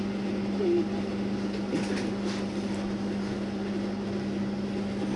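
A running appliance's steady low hum, one constant tone with a faint hiss over it, and a soft click about one and a half seconds in.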